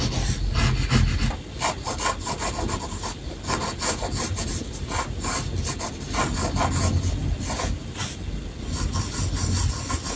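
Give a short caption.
Pencil drawing on paper: faint, rapid, irregular scratching strokes as the pencil is worked back and forth.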